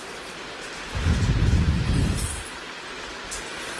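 A low rumble lasting about a second and a half, over a faint steady hiss.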